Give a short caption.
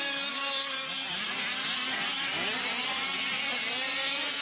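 Several gas-powered 5th-scale RC trucks' small two-stroke engines running at once, their pitches overlapping and repeatedly rising and falling as the throttles open and close.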